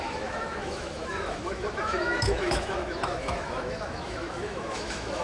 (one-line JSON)
{"title": "Maribor, Vodnikov Trg, market - cafe Branjevka", "date": "2014-06-08 11:07:00", "description": "sunday market, white tables, blue chairs, coffee cup from Yugoslavia times, pigeons ... bistro Branjevka is one of few old style cafes in town, women carries coffee also to the vegetables and fruit sellers, some of them farmers, most of them re-sellers ...", "latitude": "46.56", "longitude": "15.64", "altitude": "264", "timezone": "Europe/Ljubljana"}